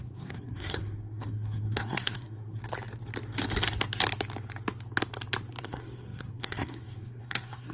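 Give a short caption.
Plastic component bags and a bubble-wrap bag crinkling and rustling as they are handled, with many small crackles.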